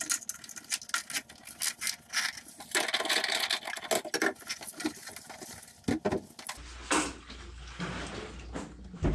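Small metal hardware clicking and rattling in the hands, followed by the knocks and rubbing of a red plastic RotoPax fuel can being picked up and handled. About six seconds in, a steady low hum comes in under a few more knocks.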